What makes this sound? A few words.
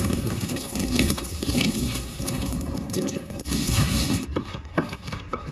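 water tap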